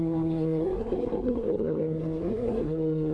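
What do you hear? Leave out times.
Motorcycle engine running under way, loud and steady.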